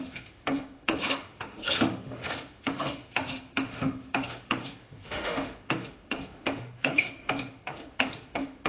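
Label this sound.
mortar and pestle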